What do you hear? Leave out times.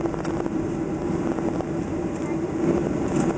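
Jet airliner cabin noise while taxiing: the engines' steady drone heard from inside the cabin, with faint scattered clicks and rattles.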